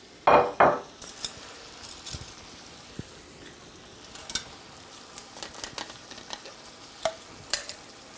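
Metal tongs knocking against a cast iron pan, two sharp clacks about half a second in, then a few lighter clinks as bacon and meat are moved around, over a faint sizzle from the pan.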